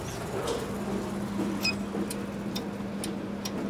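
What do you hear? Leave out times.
SMW machine-room-less traction elevator running in its glass shaft.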